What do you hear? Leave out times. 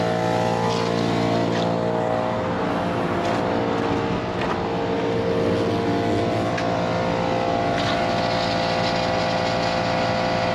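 Air compressor running steadily while it feeds compressed air into an RV's fresh-water lines to blow them out.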